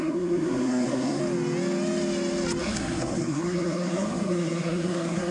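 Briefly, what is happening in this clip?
Small racing quadcopter's brushless motors and three-blade props heard from the onboard camera: a whining buzz with prop-wash rush, its pitch rising and falling with throttle.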